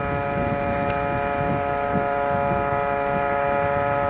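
An engine drones at a steady, unchanging pitch, with many even overtones over a rough low rumble.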